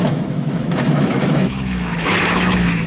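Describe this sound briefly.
Engine noise.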